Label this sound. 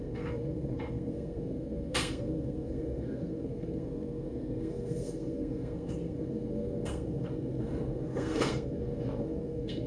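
paintbrush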